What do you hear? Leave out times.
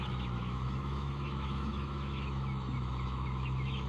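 Kubota tractor's diesel engine running steadily under load as it works a rotavator through a flooded paddy field, its pitch slowly rising and falling.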